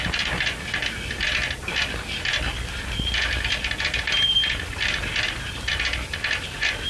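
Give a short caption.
Continuous rapid metallic rattling and ratcheting of a fire-escape ladder's release mechanism as the ladder is let down.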